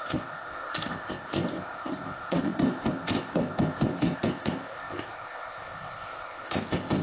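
A quick run of sharp knocks in bursts, about five or six a second, busiest in the middle of the stretch with a shorter burst near the end, over a steady faint high hum.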